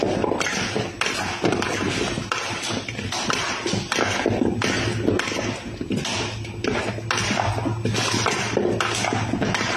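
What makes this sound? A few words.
forks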